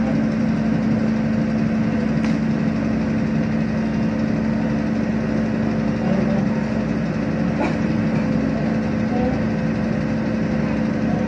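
Sumitomo asphalt paver's diesel engine running steadily as the tracked paver crawls down a trailer's loading ramp, a constant hum with a couple of faint clicks.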